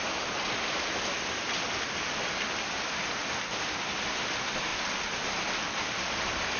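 Heavy rain pouring down, a dense, steady hiss with no let-up.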